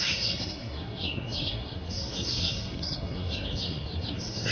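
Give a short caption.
Songbirds singing: quick chirps and sweeping high notes, repeated many times, over a low steady rumble.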